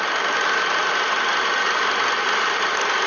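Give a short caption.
Steady mechanical whir of an 8mm film projector running, with a constant high-pitched whine through it.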